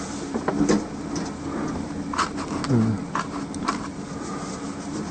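Bristle brush dabbing and scraping oil paint onto a canvas, a scatter of soft scratches and light taps, over a steady low hum.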